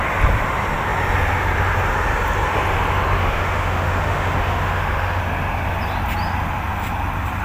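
Steady outdoor background rumble and hiss, with a single thump about half a second in and a couple of faint high chirps about six seconds in.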